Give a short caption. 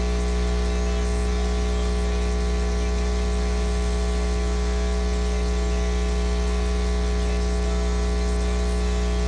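Steady electrical mains hum with a buzz, holding one pitch and level.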